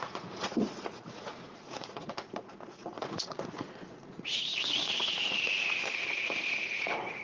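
Pages of a book and loose papers being handled and leafed through, a scatter of soft rustles and clicks. In the second half a high whine, slowly falling in pitch, lasts about three seconds and is the loudest sound.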